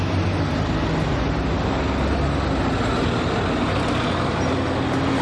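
Engine of a double-decker city bus running steadily as the bus pulls away from a stop, over street traffic noise.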